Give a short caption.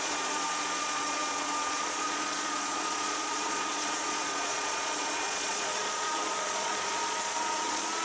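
Electric brushless motor driving a jet-drive unit at about half throttle: a steady whine with small shifts in pitch over the rush and churn of the water jet blasting into a barrel.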